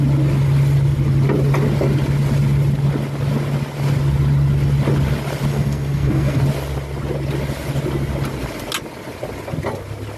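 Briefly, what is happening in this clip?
Outboard motor running steadily as the boat travels, over wind and water rushing past.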